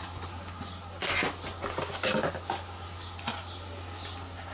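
Plastic DVD case handled and turned over in the hands: a few short clicks and taps, in two small clusters about a second and two seconds in and once more near three and a half seconds, over a faint low hum.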